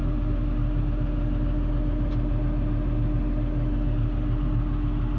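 John Deere 7130 tractor's six-cylinder diesel running steadily while pulling a 15-foot Land Pride batwing rotary cutter through pasture: an even engine drone with a constant humming tone.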